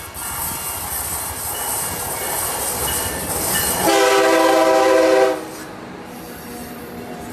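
Amtrak Acela Express electric trainset approaching and running past. About four seconds in, its horn sounds one held chord for about a second and a half, the loudest part. Before and after the horn, the train's rolling noise carries on.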